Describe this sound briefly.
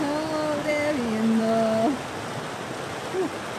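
Shallow mountain river rushing over rocks, a steady hiss of running water.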